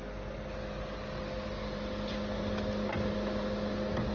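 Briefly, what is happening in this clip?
Push-to-open charging-port flap on an MG ZS EV's front grille: a sharp click as it is pressed.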